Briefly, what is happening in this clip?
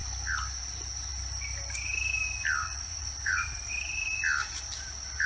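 Steady high-pitched drone of insects. Over it a bird calls again and again in short falling notes, with a few longer, higher notes among them, over a low rumble.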